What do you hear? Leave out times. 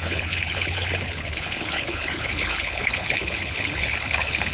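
Tea trickling as it is poured from a kettle into a glass jar, over a steady background hiss.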